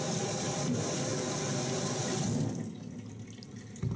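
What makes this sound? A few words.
water tap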